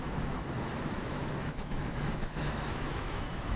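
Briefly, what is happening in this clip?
Street traffic noise with a motor vehicle's engine running steadily as a low hum.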